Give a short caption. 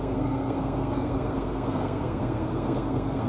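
Zetor 8011 tractor's four-cylinder diesel engine running steadily under load, heard from inside the cab, as it drives an SKPU 220 forage harvester chopping maize for silage.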